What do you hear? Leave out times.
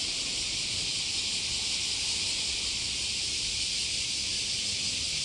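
Steady high-pitched hiss of outdoor mudflat ambience, unchanging throughout.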